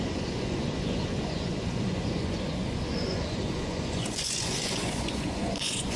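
Steady low outdoor background noise, with two brief scraping, rustling sounds about four and five and a half seconds in, from handling the rubber grommet and camera near the concrete ground.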